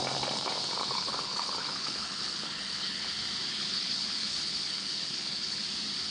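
Cola poured from a can into a glass, fizzing with a steady hiss as the foam rises, with a few small splashes and clicks early on.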